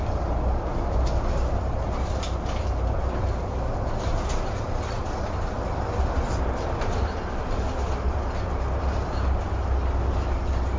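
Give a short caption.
Cabin noise inside a city bus driving through a transit tunnel: a steady low rumble of the drivetrain and road, with scattered clicks.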